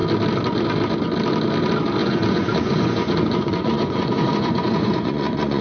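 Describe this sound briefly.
Aquarium pump running with a continuous mechanical hum and buzz, holding steady throughout.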